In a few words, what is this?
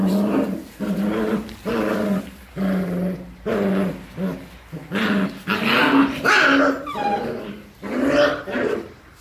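dog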